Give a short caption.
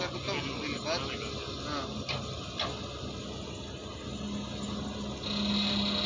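Wheeled excavator's diesel engine running as it swings and digs, under background voices.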